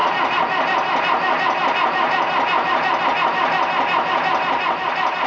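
Massey Ferguson 275 diesel tractor engine being turned over by its starter on a cold start, cranking steadily and evenly without catching.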